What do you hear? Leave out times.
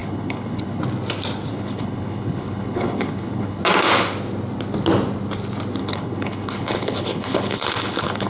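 Foil wrapper of a Panini Prizm trading-card pack being torn open and crinkled.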